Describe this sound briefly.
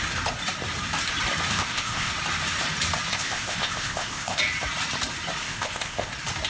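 Horse-drawn carriage on the move: a horse's hooves clopping at a walk on a sealed road, with the carriage wheels rolling and the harness and trace chains clinking in irregular clicks.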